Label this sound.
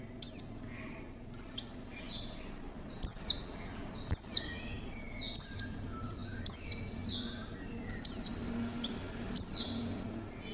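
white-eye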